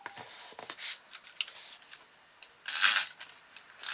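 Paper and cardstock being handled: pieces of patterned paper sliding and rustling against the card box and the work mat, with the loudest rustle about three seconds in.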